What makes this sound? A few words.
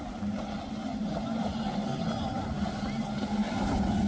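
motorboat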